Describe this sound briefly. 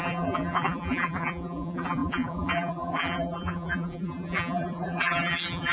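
A new spin-on oil filter being threaded onto a car engine's filter mount by hand: scattered small clicks, scrapes and rubs of hand and metal.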